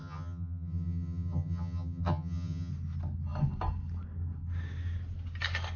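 Metal brake parts clinking, knocking and scraping as a brake caliper assembly is slid over a new front rotor and worked into position, with a longer scraping rattle near the end. A steady low hum runs underneath.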